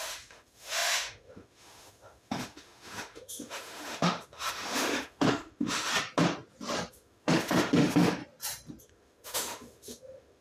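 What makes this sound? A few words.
stone tiles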